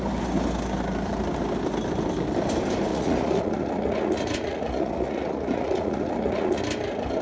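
Steady rolling rumble of wheels running over a ridged surface, with light clicks and rattles mixed in.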